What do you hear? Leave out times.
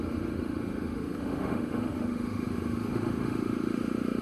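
Bajaj Pulsar NS200 motorcycle running on the road.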